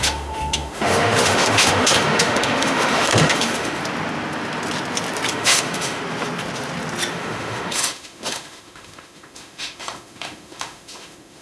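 Clanking footsteps on a metal fire escape over a steady hiss of street noise, with sharp knocks. About seven and a half seconds in it drops to quiet, with scattered small knocks and clicks.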